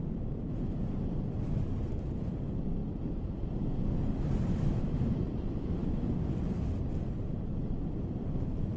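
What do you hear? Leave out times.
Wind buffeting the microphone of a camera carried on a paraglider in flight.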